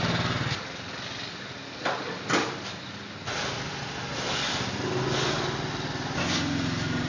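A small engine running steadily. Its sound drops away briefly, and two sharp knocks come about two seconds in.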